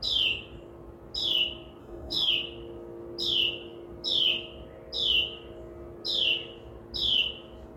Sound effects > Animals
BIRDSong-Samsung Galaxy Smartphone, CU Carolina Wren, Chirping Nicholas Judy TDC
A carolina wren chirping.